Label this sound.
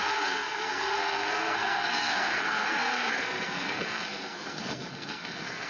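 car engine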